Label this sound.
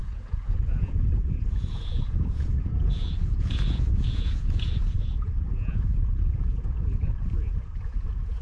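wind noise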